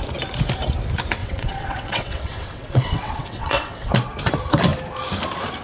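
Clicks and knocks of a hard plastic motorcycle top box being unlocked with a key and its latch and lid worked open, with a little key rattle. A string of sharp clicks, the firmest between about three and five seconds in.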